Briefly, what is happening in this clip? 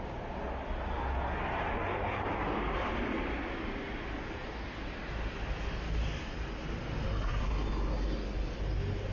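Street traffic.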